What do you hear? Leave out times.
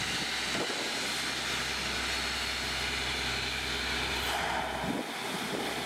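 Truck-mounted borewell drilling rig running: a steady, loud engine drone under a wide hissing rush of noise.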